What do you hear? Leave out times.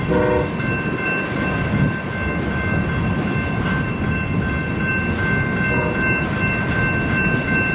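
Covered hopper cars of a grain train rolling past: a steady rumble and clatter of steel wheels on the rails. Several steady high tones sit over the rumble throughout.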